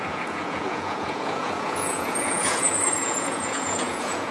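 City street traffic with a large bus passing close, a steady road noise. A thin, high-pitched squeal sounds for about two seconds midway.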